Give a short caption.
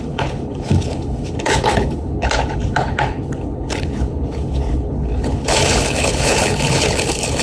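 Close-up eating sounds: bread being chewed and pulled apart, with scattered sharp clicks.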